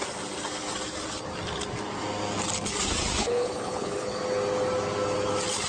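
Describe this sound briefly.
Hoover WindTunnel upright vacuum running over shag carpet, its motor and fan holding a steady drone. Over it runs a dense crackle of dried peas, corn kernels and seed hulls rattling up into the nozzle. The high hiss of the airflow drops away briefly several times.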